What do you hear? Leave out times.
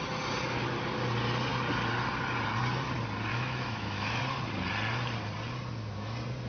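Four-wheel-drive pickup engines revving as they climb a dirt trail.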